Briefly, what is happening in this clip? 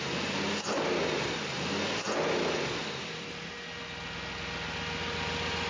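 502 big-block Chevrolet V8 fed by a Holley Sniper EFI throttle body, revved by hand at the throttle linkage.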